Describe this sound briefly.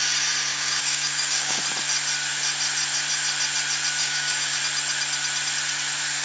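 Sculpfun S10 laser engraver running: a steady whir and hum from the laser module's cooling fan and the stepper motors driving the head.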